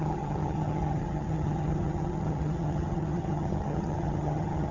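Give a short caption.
Seibu 2000 series electric train running at a steady pace between stations, heard on board: an even rumble of wheels on rail with a constant hum from the drive equipment.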